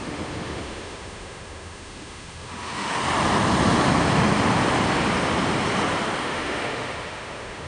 sound of the waves
Zoom H2n MS+XY +Sptial Audio